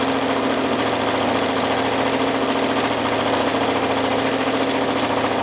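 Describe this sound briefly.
Brother NQ470 domestic sewing machine running at a steady speed while free-motion quilting through fabric and batting with its free-motion quilting foot.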